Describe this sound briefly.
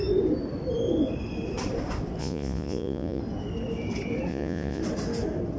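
Domestic tippler pigeons cooing repeatedly: low, warbling coos, one after another, with short gaps between them.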